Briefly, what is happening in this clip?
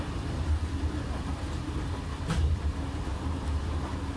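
A moving passenger train heard from aboard: a steady low rumble of wheels on rail.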